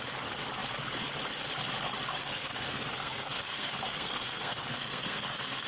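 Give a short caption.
A small rocky stream pouring steadily through a narrow gap between boulders in a little cascade: an even splashing rush of water with no breaks.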